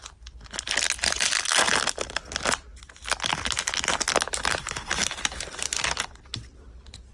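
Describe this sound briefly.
Foil wrapper of a 1995-96 Topps Stadium Club card pack being torn open and crinkled, in several separate bursts of tearing and crackling.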